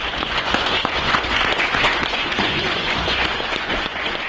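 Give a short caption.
Congregation applauding.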